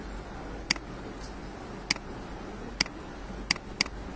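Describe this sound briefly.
Computer mouse button clicks picked up by the microphone.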